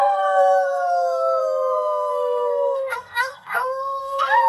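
Yorkshire terrier howling: one long howl, falling slightly in pitch, for about three seconds, then a few short broken sounds, and a second howl that rises in near the end.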